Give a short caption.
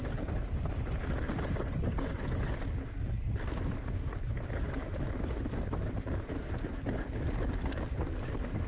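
Wind rushing over an action camera's microphone at riding speed, mixed with a mountain bike's tyres rolling and rattling over a dry dirt-and-rock trail.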